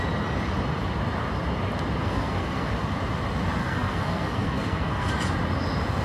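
Steady low rumble of distant city and railway traffic, with no single sound standing out.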